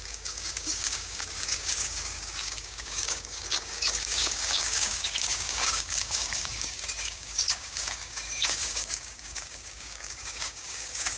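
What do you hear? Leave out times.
Dry twigs and fallen leaves crackling and snapping under puppies rooting and scrambling through brush, an irregular run of short clicks and rustles.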